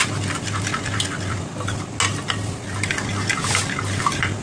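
Metal spoon stirring thinned curd in a ceramic bowl, clinking and scraping against the bowl in quick irregular strokes, with one sharper clink about two seconds in.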